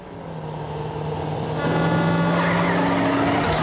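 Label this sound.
armored truck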